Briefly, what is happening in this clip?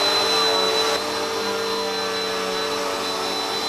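Bissell PowerForce Helix upright vacuum cleaner running.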